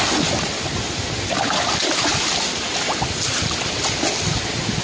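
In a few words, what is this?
water splashing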